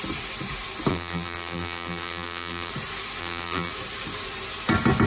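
Minced meat sizzling in a frying pan while a wooden spatula stirs and scrapes through it, with a quick run of sharp knocks near the end.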